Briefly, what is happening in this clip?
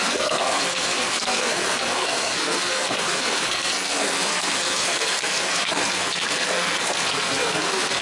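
Battered shrimp deep-frying in a pot of hot oil: a steady sizzle with dense crackling and popping.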